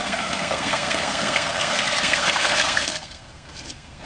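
Liquid pouring in a steady stream from a tilted metal pail, stopping about three seconds in.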